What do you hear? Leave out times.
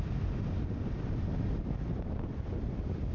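BMW R 1200 RT's flat-twin engine running at low speed, with wind buffeting on a helmet-mounted microphone.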